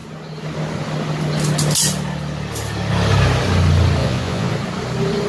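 A vehicle engine runs nearby as a low rumble that swells and fades between about two and a half and four seconds in. One sharp click about one and a half seconds in.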